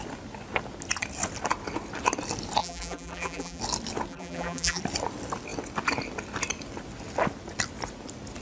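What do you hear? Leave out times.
Chewing and biting dried gamtae seaweed sheets close to the microphone: a dense, irregular run of crisp crunches and crackles with wet mouth sounds.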